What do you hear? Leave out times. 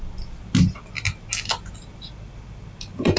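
Scattered small clicks and taps of hand tools and parts being handled on a Samsung Galaxy A52s 5G smartphone during a screen repair.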